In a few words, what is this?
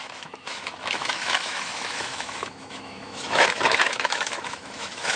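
paper bag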